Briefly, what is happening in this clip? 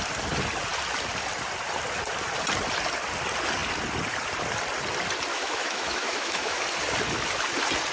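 Water rushing steadily through a breach in a beaver dam, pouring over packed sticks and mud, with a few small splashes and knocks along the way.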